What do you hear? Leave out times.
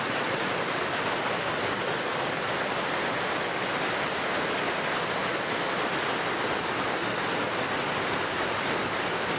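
Steady, even rush of fast-flowing white water.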